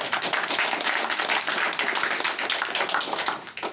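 Audience applauding with a dense patter of hand claps that dies away just before the end.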